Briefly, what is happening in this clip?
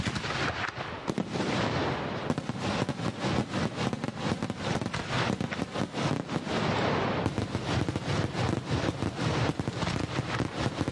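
Daytime aerial firework shells bursting with loud bangs.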